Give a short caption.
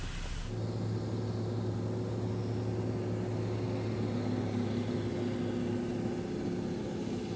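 Steady distant hum of an Archer eVTOL aircraft's electric propellers in flight.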